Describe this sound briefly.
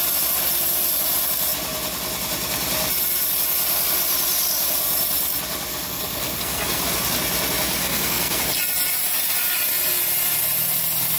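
Homemade bandsaw mill running, its engine chugging steadily while the band blade rips teak boards fed through by hand.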